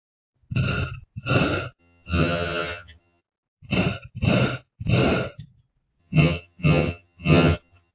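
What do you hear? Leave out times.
Kinetic sand crunching.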